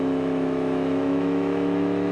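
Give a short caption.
Ford F-150 SVT Lightning's V8 revving hard and held at high revs through a smoky burnout.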